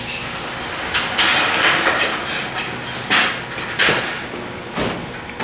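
Handling noises: a stretch of rustling about one and a half seconds in, then three sharp knocks as objects are moved about.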